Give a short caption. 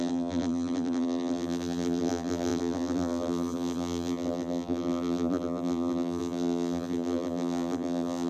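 Dirt bike engine running while the bike rides a rough trail.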